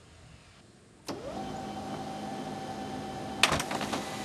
REcording of a laser printer
photocopier, print